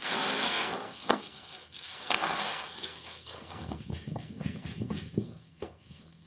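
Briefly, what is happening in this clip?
Soap-soaked sponges squeezed by hand in thick suds: wet squelching and crackling foam.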